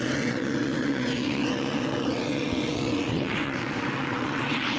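Farm machinery engine running steadily in the field: a low, even hum under a rushing noise that sweeps up and down in pitch, with a brief low bump a little past the middle.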